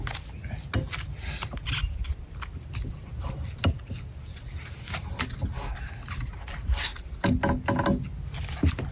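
Mostly quiet, with scattered faint clicks and knocks and a short cluster of small knocks near the end: a person handling a log with a cant hook on a sawmill bed and moving about around it.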